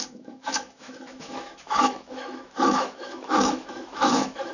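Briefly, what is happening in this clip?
Draw knife pulled repeatedly through black locust, stripping the bark and shaving one side of the log flat.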